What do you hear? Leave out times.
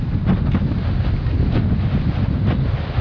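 Wind buffeting the microphone.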